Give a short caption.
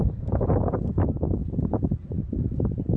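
Wind buffeting a phone's microphone in irregular gusts, a loud rumbling rush that rises and falls.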